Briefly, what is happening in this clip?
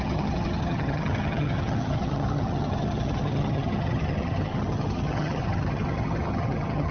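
Steady low rumble of outdoor street noise.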